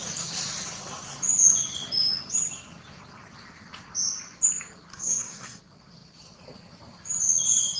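A bird calling: short, high-pitched chirps in four brief clusters spread over several seconds, over faint background hiss.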